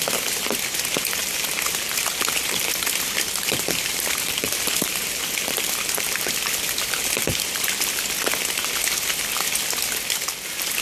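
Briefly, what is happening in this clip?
Steady rain: a constant hiss of falling rain with many close, individual drops striking a surface at irregular intervals.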